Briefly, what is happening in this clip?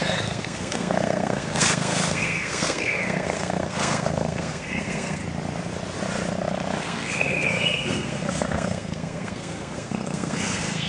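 Cat purring while being stroked by hand, a steady low rumble that swells and dips with each breath.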